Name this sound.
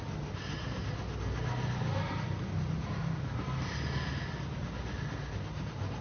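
colored pencil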